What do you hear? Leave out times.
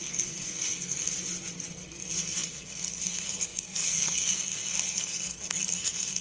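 Chicken being pressed and turned in a bowl of dry flour by a hand in a thin plastic glove: a soft crunching rustle of flour with the glove crinkling, swelling and easing with each press, over a steady low hum.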